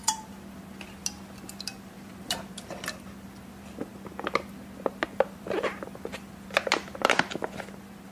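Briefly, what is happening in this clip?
A metal spoon clinking and scraping against a ceramic bowl while stirring chili powder into gochujang.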